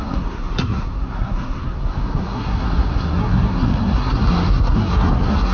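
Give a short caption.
Strong wind buffeting the microphone and storm waves splashing around a small motorboat running through heavy chop.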